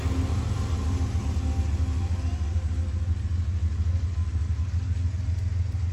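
Diesel locomotive engine rumbling steadily, with a heavy low drone.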